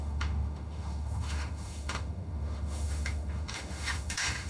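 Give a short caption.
Handling noise: scattered sharp clicks and rustles.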